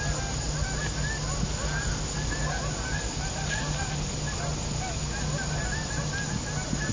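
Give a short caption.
A flock of geese honking, many short overlapping calls throughout.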